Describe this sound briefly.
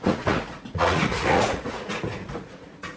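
Cardboard boxes being handled and set down.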